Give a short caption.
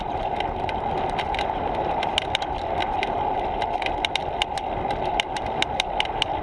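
Steady wind and rolling noise of a bicycle ride on a camera mounted to the bike or rider, with a rapid, regular ticking over it.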